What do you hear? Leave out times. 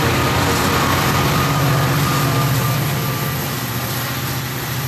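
Metra commuter train of bilevel cars passing close by with a loud, building rumble.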